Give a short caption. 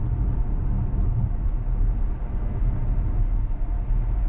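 Steady low road rumble heard inside the cabin of a Tesla Model X on the move: tyre and road noise from the electric car, with no engine note.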